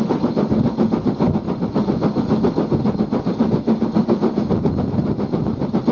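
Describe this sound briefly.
BR Standard Class 4 2-6-4T steam tank locomotive working hard with its train: a steady rapid beat of exhaust and running gear mixed with wheel-on-rail noise, heard close up from the carriage behind it.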